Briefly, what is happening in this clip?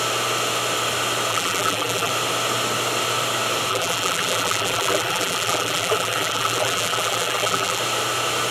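A 120-volt water pump's electric motor running steadily with a low hum and an even whirring rush, powered through its newly replaced pressure switch.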